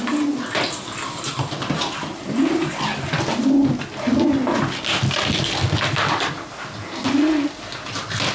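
American Curl kitten giving several short, low, owl-like hooting growls while guarding a toy, a defensive warning to the other kitten. Sharp clicks and knocks are heard among the calls, the loudest a little past the middle.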